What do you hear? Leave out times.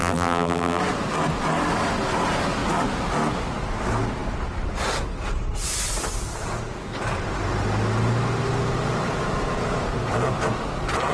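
Tatra 813 8x8 truck's air-cooled V12 diesel labouring under load and revving up and down as it crawls through a muddy ditch.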